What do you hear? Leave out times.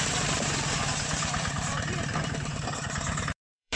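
Single-cylinder diesel engine of a two-wheel walking tractor running steadily as it pulls a loaded trailer.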